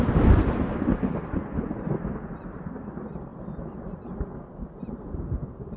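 A roll of thunder: a deep rumble, loudest about half a second in, that grows duller and fades away over the following seconds.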